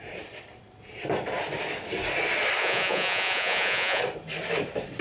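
A large sheet of photo wallpaper rustling and crackling as it is unrolled and lifted. The rustle starts suddenly about half a second in, is loudest in the middle, and breaks into a few sharp crackles near the end.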